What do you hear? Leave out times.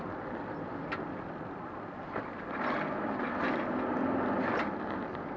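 Steady road and engine noise inside a moving car, picked up by a dashcam, growing gradually quieter as the car slows in traffic.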